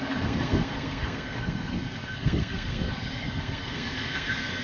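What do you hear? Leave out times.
Combine harvester running while it cuts soybeans.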